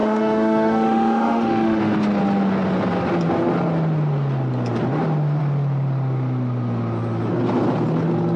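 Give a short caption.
Onboard sound of the turbocharged Honda K-series engine in an S2000 race car under race load.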